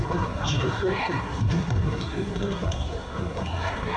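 Sounds of floorball play in a large sports hall: thumps and knocks from the court, the loudest just before two seconds in, under players' voices calling out.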